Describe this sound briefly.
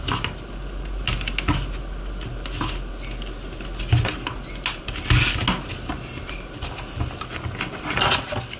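Irregular clicks, taps and clattering knocks of hand tools and shoe parts handled on a workbench during shoe resoling.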